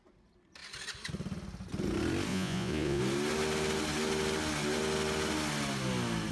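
Small carbureted underbone motorcycle with a nine-cut modified exhaust, started about half a second in after a brief crank. It catches at once, revs up and holds at high revs for a few seconds, and the revs begin to fall near the end.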